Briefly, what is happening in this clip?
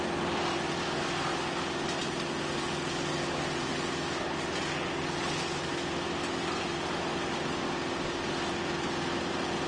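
Tractor-driven PTO wood chipper running at a constant speed: the tractor engine and the spinning chipper give a steady drone with a fixed hum.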